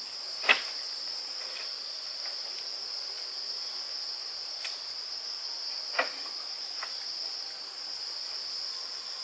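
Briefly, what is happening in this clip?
Steady high-pitched chorus of insects, with a few sharp clicks or knocks.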